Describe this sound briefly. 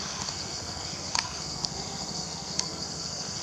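A steady, high-pitched insect chorus with a fast pulsing texture, over a low steady hum.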